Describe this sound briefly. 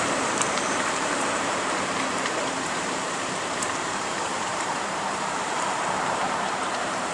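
Steady outdoor hiss, even and unbroken, with a few faint sharp clicks scattered through it.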